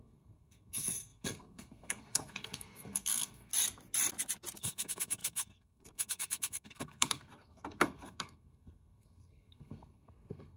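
Ratchet wrench clicking as it backs out 10 mm screws: two runs of rapid, even clicks in the middle, with scattered single clicks and knocks around them.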